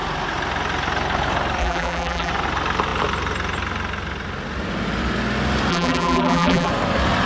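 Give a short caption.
Mahindra Bolero diesel SUV engine running as it drives along a rough dirt track, with tyre noise on the dirt.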